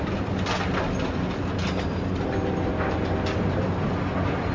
Proler SW scrapyard, Buffalo Bayou, Houston, Texas